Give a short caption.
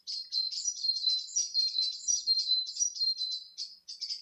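Dawn chorus: birds chirping and singing without a break, a dense, rapid high-pitched twittering.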